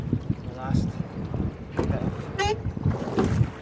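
Gusty wind noise on a microphone mounted on a single rowing scull under way, with water sounds from the hull and oars. A few snatches of speech come in about half a second in and again near the middle.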